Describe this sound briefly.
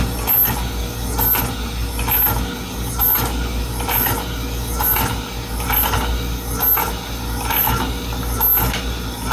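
A small 3D-printed plastic claw-foot walking robot, driven by an N20 gear motor, walking on a wooden desk.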